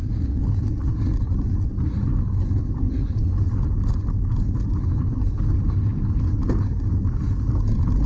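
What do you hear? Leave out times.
Wind rumbling steadily on the microphone of a bike-mounted camera as a cyclocross bike is ridden over dirt and grass. Tyre noise runs underneath, with a few light knocks and rattles from the rough ground.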